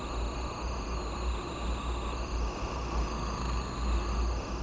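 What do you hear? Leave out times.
Yamaha Fazer 250 motorcycle on the move: a steady engine drone under a heavy low rumble of wind on the microphone.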